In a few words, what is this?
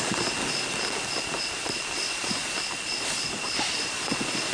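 cricket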